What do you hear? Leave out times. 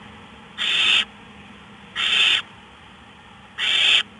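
Barn owl owlets giving their hissing, snore-like begging calls.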